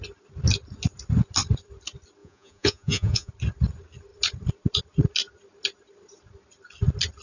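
Close-miked chewing of a raw carrot slice: irregular crisp crunches and wet mouth clicks, about two or three a second, each with a soft low thump.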